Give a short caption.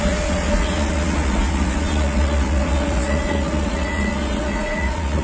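Steady road and engine noise heard inside a moving car's cabin, with a low engine drone running underneath.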